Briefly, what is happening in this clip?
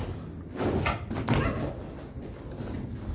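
Crickets chirping steadily, with a few sharp knocks and short bits of low, murmured speech.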